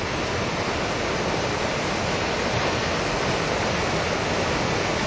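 Steady rush of flowing stream water, an even noise with no splashes or breaks.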